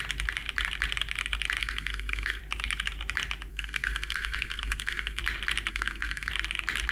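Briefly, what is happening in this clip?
Fast typing on a plateless Geonworks W1-AT mechanical keyboard with lubed and filmed Cherry MX Hyperglide Brown switches and CRP R4 dye-subbed PBT keycaps.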